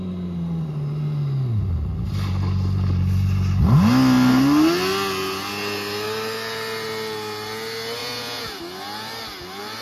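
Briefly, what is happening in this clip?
Motorcycle engine running at low revs.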